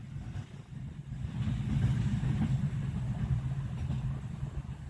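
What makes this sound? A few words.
freight train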